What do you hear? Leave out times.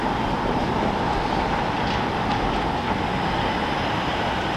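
TTC Bombardier Flexity Outlook streetcar running on street track: a steady rail-and-traffic sound with a faint steady tone.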